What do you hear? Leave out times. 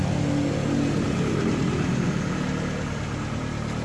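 2000 Mitsubishi Lancer's engine idling with the AC switched on, ready for the refrigerant recharge.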